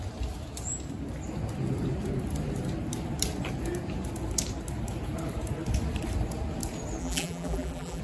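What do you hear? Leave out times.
Light rain outdoors: scattered raindrops ticking and dripping over a low steady background, with a few faint high-pitched chirps.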